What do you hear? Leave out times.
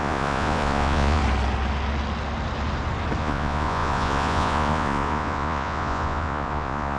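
Road traffic.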